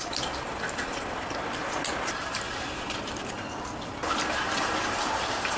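Water running and splashing, with scattered drips and clicks; it gets louder about three and a half seconds in.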